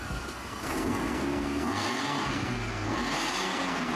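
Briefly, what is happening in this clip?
Golf Mk4's 2.0 8-valve four-cylinder engine revving in the bay through a 2.5-inch stainless-steel exhaust with a custom final muffler.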